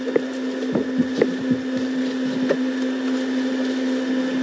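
A steady hum runs throughout, with a handful of sharp cracks and snaps scattered through the first three seconds.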